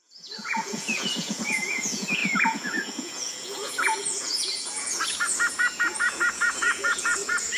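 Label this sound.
birds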